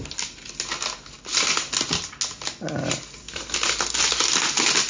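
Thin clear plastic protective sleeve crinkling and rustling as it is handled and pulled off a tablet by hand. The crinkling grows denser toward the end.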